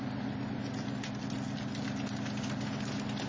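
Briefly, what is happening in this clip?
The trawler's engine running as a steady low drone, with scattered sharp knocks and slaps as fish from the emptied net bag land and flop on the deck.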